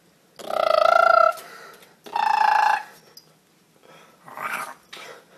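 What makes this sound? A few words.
dog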